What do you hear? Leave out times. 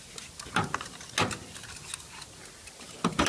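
Scattered clicks and knocks from the access door and latch of a military diesel generator's enclosure being handled.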